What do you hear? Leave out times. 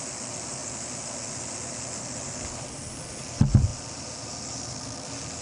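Southwestern speckled rattlesnake (Crotalus pyrrhus) rattling its tail in a steady, high-pitched buzz, a defensive warning at being handled. A few brief sharp clicks sound over it.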